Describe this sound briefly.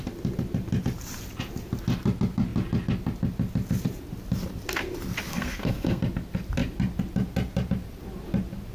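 A small plastic doll handled in the hands.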